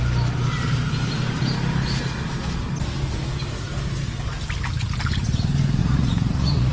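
Clear plastic fish bags rustling and crinkling as they are handled, most clearly about four and a half seconds in, over a steady low rumble. Faint short high chirps come a few times.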